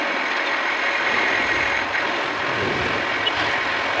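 Metal lathe running, its spindle turning a steel workpiece held between the chuck and the tailstock centre: a steady mechanical whir.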